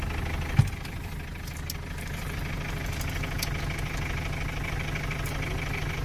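Vehicle engine idling steadily, heard from inside the cab, with one sharp click about a second in as the door is opened.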